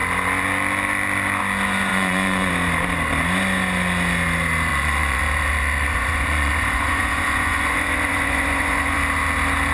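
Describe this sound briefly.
BMW R1200S's 1170 cc flat-twin boxer engine running hard at track speed, mixed with a steady wind rush.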